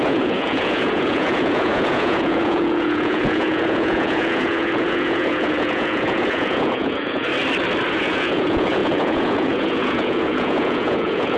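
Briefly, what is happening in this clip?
Motorcycle engine running at speed under heavy wind rush on the microphone, its note rising and falling with the throttle.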